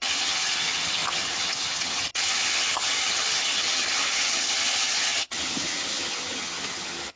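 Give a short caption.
Lemongrass, red chilies and leaves frying in oil in a large wok: a steady sizzle that jumps louder several times.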